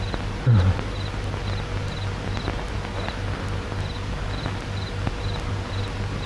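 A cricket chirping steadily, short high chirps about twice a second, over a steady low hum.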